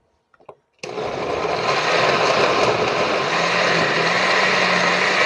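Countertop blender switching on about a second in and running steadily, pureeing chiles, tomatillos, spices and water into a red chili sauce.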